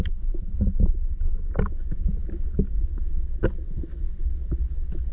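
Muffled underwater rumble picked up by a GoPro in its waterproof housing, with scattered small clicks and knocks, two louder ones about one and a half and three and a half seconds in.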